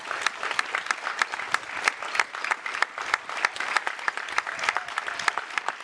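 A small crowd applauding, many people clapping their hands in a steady, irregular stream of claps.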